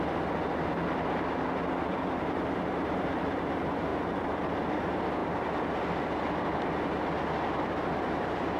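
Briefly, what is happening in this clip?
Steady, even rumble of distant rail traffic across a large city rail yard, with no distinct exhaust beats or whistle.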